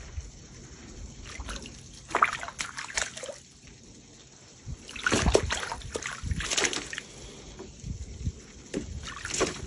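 A bobcat pawing in the water of a plastic kiddie pool after a floating rubber toy: irregular sloshes and splashes in three bouts, about two seconds in, around the middle, and near the end.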